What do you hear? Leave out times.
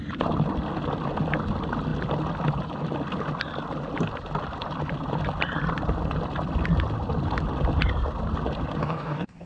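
Rain falling and wind buffeting the microphone on an open bass boat, over a low steady hum, with scattered sharp ticks and knocks.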